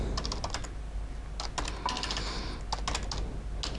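Typing on a computer keyboard: several quick runs of key clicks with short pauses between them.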